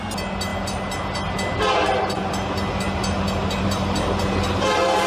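Diesel locomotive's air horn sounding a short blast about one and a half seconds in, then a long blast starting near the end, as the train approaches a level crossing with its engine running underneath.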